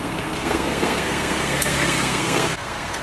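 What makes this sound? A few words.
road traffic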